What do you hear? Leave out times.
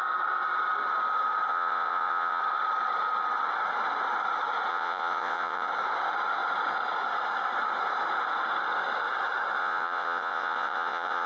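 Model diesel locomotive running with engine sound from its sound unit.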